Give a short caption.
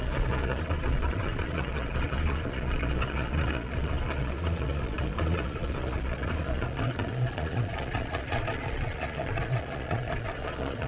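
Motorised meat grinder running steadily, grinding colourful cookies and forcing the crumbs out through its perforated plate: a dense, even mechanical whir with crunching.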